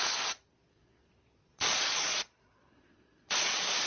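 Aerosol can of L'Oréal Paris Root Cover Up temporary root colour spraying onto hair in three short hissing bursts, the first the briefest, with silent pauses between. The spray comes out cold.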